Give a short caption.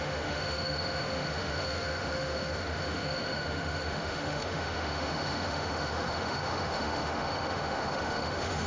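Two EMD GP40 diesel locomotives, each with a turbocharged 16-cylinder 645 engine, running with a low rumble and a steady high turbo whine.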